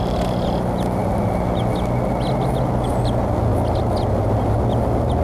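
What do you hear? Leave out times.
Outdoor nest ambience.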